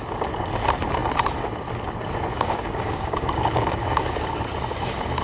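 Toy stroller wheels rolling over asphalt while walking: a steady low rumble with a few light clicks and taps.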